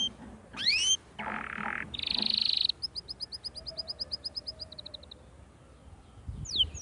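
Domestic canary singing. It opens with quick rising whistles, then gives a harsh buzzy roll and a loud rattling note, then a fast trill of about nine or ten repeated high notes a second. After a short pause, a run of falling whistled sweeps starts near the end.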